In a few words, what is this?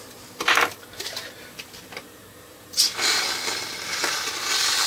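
utensil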